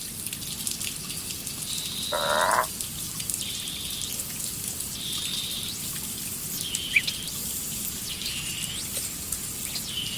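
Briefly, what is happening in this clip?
Small garden fountains trickling into a shallow pond.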